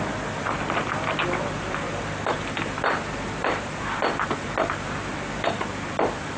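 Hammer striking a stone block to dress and split it. Sharp clinking blows fall about every half-second, starting about two and a half seconds in, with lighter taps before them.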